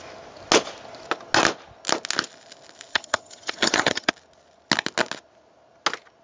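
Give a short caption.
Electric arcs snapping and crackling in irregular bursts as a copper rod fed by four 12 V lead-acid batteries in series (48 V) is touched onto a laptop's circuit board, short-circuiting it.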